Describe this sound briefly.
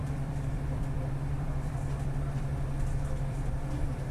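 Bus heard from inside the cabin while driving: a steady drivetrain hum with a held pitched tone over road noise, with a few light rattles.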